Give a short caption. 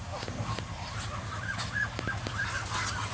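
Muscovy ducks making short, soft chirping calls.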